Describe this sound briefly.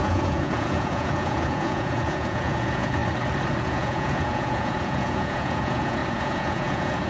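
Electric kitchen blender motor running steadily while blending milk with bananas, dates and almonds into a shake.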